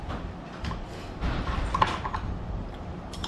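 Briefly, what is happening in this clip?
Metal spoon clinking and scraping against a small ceramic bowl while scooping food, with a few sharp clinks scattered through, over a steady low hum.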